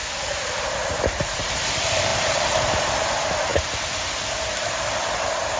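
Steady rushing hiss of a swollen, fast-flowing flooded river, with water pouring down from a bridge drain into it. Two brief knocks stand out, about a second in and again around four seconds in.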